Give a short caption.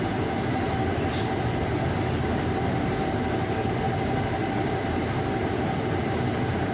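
Steady low rumbling background noise with a faint constant hum, unchanging throughout.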